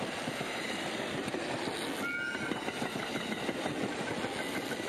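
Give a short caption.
Electric commuter train passing at speed, wheels clattering over the rail joints.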